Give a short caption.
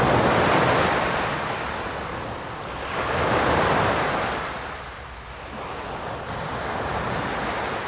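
Sea waves washing in on the shore: the surf swells and fades in three slow surges.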